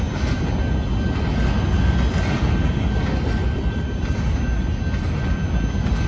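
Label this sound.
freight train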